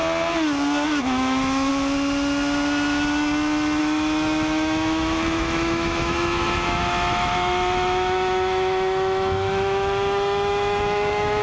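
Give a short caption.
Onboard sound of a Triumph Daytona 675's three-cylinder engine on a wet track, under a constant rush of wind.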